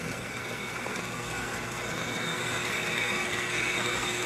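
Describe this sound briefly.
HO-scale model train running on the layout.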